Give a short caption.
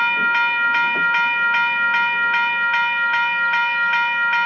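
Railroad grade-crossing bell ringing steadily and rapidly as a train approaches.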